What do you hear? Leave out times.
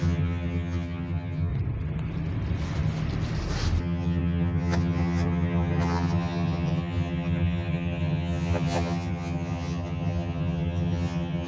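Engine drone and road noise heard from inside a GAZ Next minibus moving in city traffic, with scattered short clicks and rattles.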